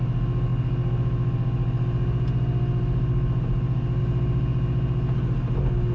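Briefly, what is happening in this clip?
Skid steer engine running steadily, heard from inside the cab as the machine carries a full bucket of dirt, with a strong, even low hum.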